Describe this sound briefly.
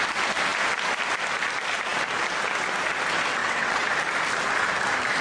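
Audience applauding.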